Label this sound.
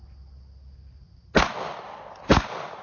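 pistol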